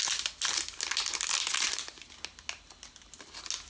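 Foil trading-card booster pack wrapper crinkling and rustling in the hands, loudest in the first two seconds. Quieter handling follows, then the pack begins to be torn open near the end.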